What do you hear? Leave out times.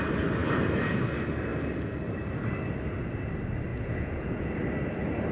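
Jet aircraft passing overhead.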